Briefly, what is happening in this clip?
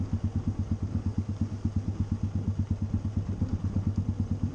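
Motorcycle engine running steadily while riding along, with an even, rapid pulsing beat.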